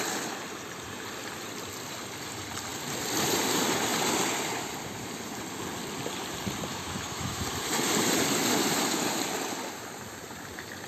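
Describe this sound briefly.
Small Black Sea waves washing in over rocks and pebbles at the water's edge.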